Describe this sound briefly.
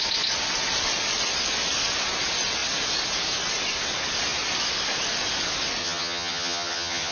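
Birds chirping over a steady outdoor background.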